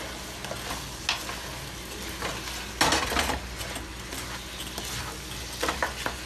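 Pork pieces sizzling in a wok while a wooden spatula stirs them, scraping and knocking against the pan; the loudest knock comes about two and a half seconds in, and a quick run of knocks near the end.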